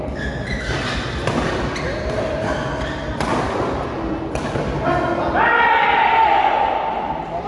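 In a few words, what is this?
badminton shuttlecock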